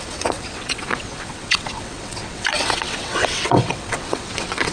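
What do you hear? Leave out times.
Close-miked chewing and biting of braised kimchi with pork belly: an irregular run of many short, sharp wet mouth clicks.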